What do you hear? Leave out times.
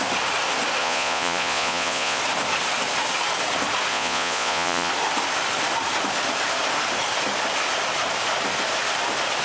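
Automated packaging line running: a steady, dense rattling hiss of small parts tumbling through a hopper, with conveyors and machinery running underneath.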